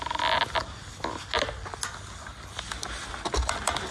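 Bicycle creaking and clicking as it pulls away from a standstill: a rough creak in the first second, then scattered sharp clicks, two close together near the end.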